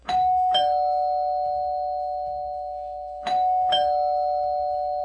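Two-tone doorbell chime, ding-dong, rung twice about three seconds apart, each note ringing on and fading slowly: the sound of trick-or-treaters at the door.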